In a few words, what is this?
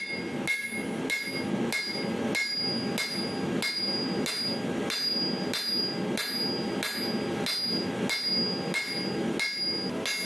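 hammer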